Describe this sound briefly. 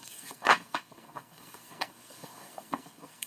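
Comic books being handled on a tabletop.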